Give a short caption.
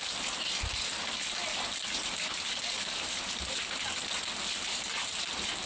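Steady rain falling, a dense patter of drops hitting a surface.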